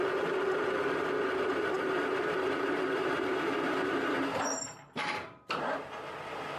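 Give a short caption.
Metal lathe starting up and running at about 440 RPM while a carbide insert single-point cuts a 3/8 NF thread on a high-tensile steel bolt, the first pass 0.03 in deep.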